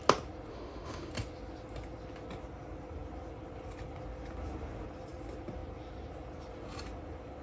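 A few light taps and clicks of a chinchilla's feet on a thin wooden box lid and the floor, the sharpest one a fraction of a second in, then scattered softer taps. Under them, faint room noise with a steady low hum.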